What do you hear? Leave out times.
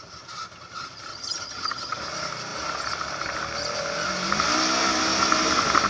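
Polaris RZR 900 side-by-side's engine pulling on a rough off-road trail, with the body and panels rattling over the ground.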